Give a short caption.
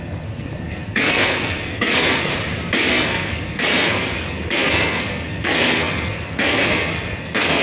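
Footsteps of someone walking close to the microphone.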